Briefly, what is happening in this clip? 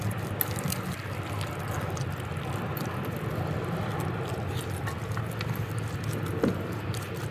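Hands squishing and kneading a wet marinade into raw whole chickens in a metal bowl: soft squelching with scattered small clicks and knocks.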